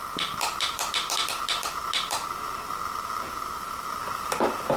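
Sharp clicks from the Equate heating pad's hand controller buttons, about ten in quick succession within two seconds, then two softer knocks near the end.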